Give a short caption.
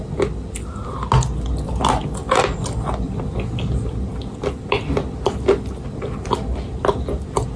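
Chalk coated in a white paste being bitten and chewed close to the mouth: irregular sharp crunches with softer wet mouth sounds between them.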